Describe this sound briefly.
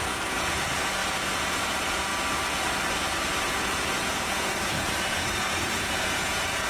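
Roomba robot vacuum running, heard from a phone riding on top of it: a steady whirr of its motors, suction fan and brushes.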